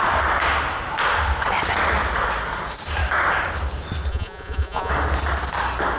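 Table tennis ball clicking off the players' bats and bouncing on the table during a rally, over a low steady hum.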